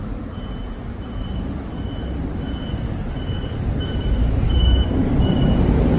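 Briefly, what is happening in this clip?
Street traffic.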